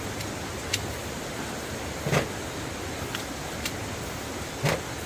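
Steady rush of a rocky mountain stream, with a few light clicks and taps of something handled close by, the two loudest about two and four and a half seconds in.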